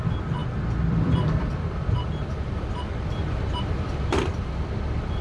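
Coach bus on the move downhill, heard from inside the cab: a steady low engine and road rumble, with a faint short beep recurring a little under once a second and a single sharp knock about four seconds in.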